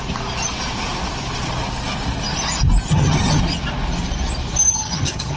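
Heavily loaded goods truck's diesel engine running at low revs as the truck creeps up a steel ramp onto a ferry pontoon. Two heavy thumps come about two and a half seconds in as the wheels go over the ramp.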